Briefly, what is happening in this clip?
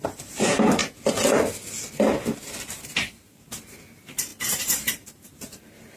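Blue Indian ringneck parakeet's claws and beak tapping and scrabbling on a hard countertop.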